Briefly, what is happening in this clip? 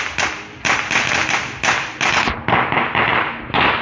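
A string of firecrackers going off in rapid, continuous cracks, with two short lulls.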